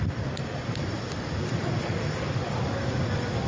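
Steady, even background hiss with no pitch, with two faint clicks about half a second and a second in.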